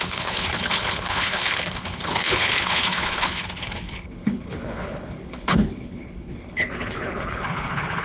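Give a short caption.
Kitchen handling noises: rustling and small clicks.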